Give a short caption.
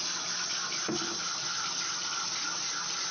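Kitchen faucet running steadily into a stainless steel sink, water splashing by the drain.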